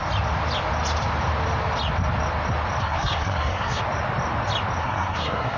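Small birds chirping: short, high chirps that slide downward, repeated irregularly about ten times. Under them is a steady, high pulsing insect trill and a low rumbling background noise.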